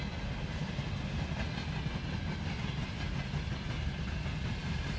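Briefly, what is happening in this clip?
Freight wagons (boxcars and tank cars) rolling past close by: a steady heavy rumble with the clatter of steel wheels on the rails and a faint high ringing over it.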